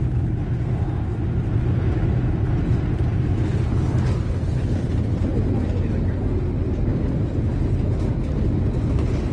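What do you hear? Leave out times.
A city bus running on the road: a steady low engine and road rumble.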